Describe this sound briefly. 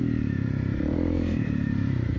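Honda CRF250 Rally's single-cylinder four-stroke engine, breathing through an FMF PowerCore 4 exhaust, running under way and revving up and down over and over as the throttle is worked on a dirt trail, with knocks and rattles from the bike over rough ground.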